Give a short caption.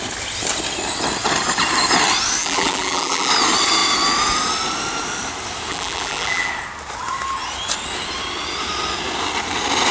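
Brushed electric motor of a Traxxas Stampede XL-5 RC truck whining as it drives, its pitch rising and falling repeatedly with the throttle.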